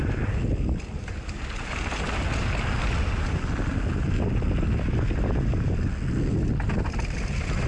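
Wind rushing over the microphone of a camera riding on a mountain bike as it descends a dirt trail. Tyres run on dirt and gravel, and the bike gives a steady stream of small rattles and clicks over the bumps.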